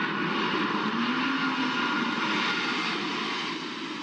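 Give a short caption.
Airbus A380 jet airliner passing low overhead on landing approach.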